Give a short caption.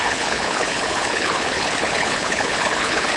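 Water running steadily down a small rock cascade into a garden pond, trickling and splashing like a little stream.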